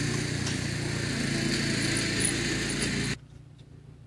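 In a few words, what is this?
motor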